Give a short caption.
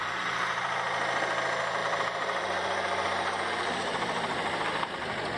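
Van engine running just after starting, its note stepping up and down a few times as it pulls away, with a loud hiss of tyres rolling over a gravel drive.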